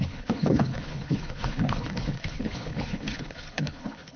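Shimano Grappler 301HG baitcasting reel being cranked by hand, with irregular clicks and knocks over a low rumble of wind on the microphone.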